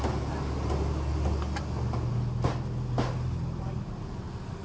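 Steady low engine hum, its pitch stepping up about two seconds in, with two sharp knocks a little past halfway.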